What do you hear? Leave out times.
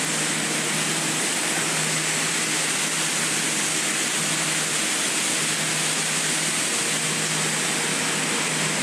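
Sugar factory machinery running: a loud, steady, even hiss with a faint low hum underneath, unchanging throughout.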